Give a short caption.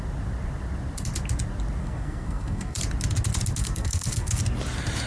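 Typing on a computer keyboard.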